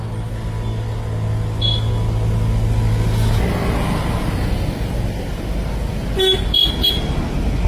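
Road vehicle noise with a steady low hum that gives way to a rougher rumble partway through, then a vehicle horn tooting three times in quick succession near the end, the loudest sounds here.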